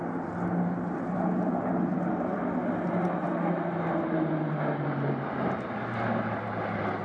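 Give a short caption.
Airbus A400M's four Europrop TP400-D6 turboprops and their eight-bladed propellers droning loudly as the aircraft flies a low display pass.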